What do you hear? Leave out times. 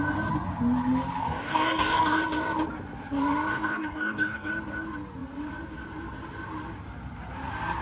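A car at a street sideshow is doing donuts: its engine revs hard, its pitch rising and falling over and over, over steady tyre screech.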